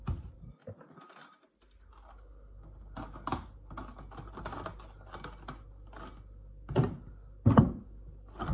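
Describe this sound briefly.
Plastic cling film crinkling and crackling as it is stretched over a glass bowl and pressed down by hand.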